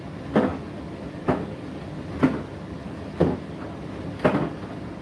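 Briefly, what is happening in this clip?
Indesit IDC8T3 condenser tumble dryer running: a steady hum from the motor and drum.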